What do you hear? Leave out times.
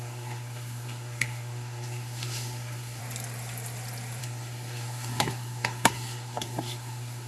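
Breaded chicken cutlets frying in hot pomace olive oil in a cast-iron skillet.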